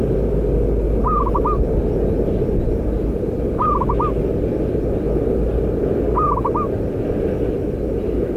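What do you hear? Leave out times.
Zebra dove cooing.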